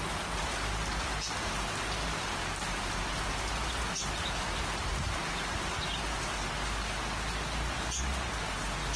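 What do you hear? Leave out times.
Steady rain falling, an even hiss of rain on the ground, with a few brief high-pitched ticks scattered through it.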